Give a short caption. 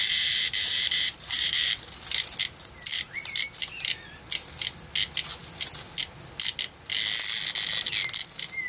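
Cicada buzzing in its distress call, in irregular stuttering bursts with a few longer unbroken buzzes, set off by a puppy pawing and nosing it.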